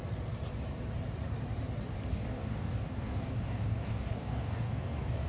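Ambulance engine idling with a steady low rumble.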